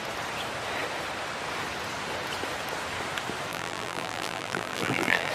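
Steady hiss of rain falling in woodland, with faint scattered ticks of footsteps and drips. A brief voice-like sound comes near the end.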